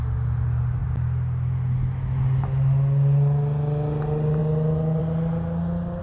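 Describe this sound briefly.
Cars driving past on a race track one after another.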